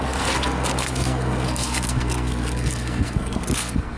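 Aluminium foil crinkling and crackling in irregular ticks as a foil packet of cooked fish is handled and opened, over a low steady hum.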